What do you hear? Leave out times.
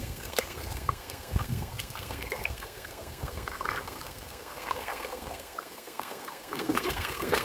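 River water splashing and sloshing, with gusts of wind rumbling on the microphone.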